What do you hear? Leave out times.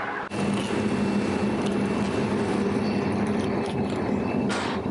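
A chef's knife knocks and clicks against a whole sea bass and a plastic cutting board as the fish is cut open and cleaned, over a steady kitchen hum.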